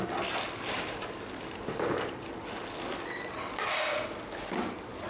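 Tissue paper rustling and crinkling as it is handled and pulled from a small cardboard box, with a sharp knock about one and a half seconds in and louder rustles near the end.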